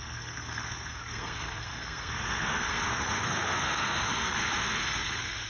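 Small sea waves washing against shore rocks: a hiss of moving water that swells about halfway through and then fades away.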